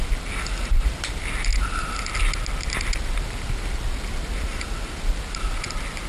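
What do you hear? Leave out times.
Scattered light clicks and knocks as a Remington 870 pump-action shotgun is handled, over a low rumble on the microphone.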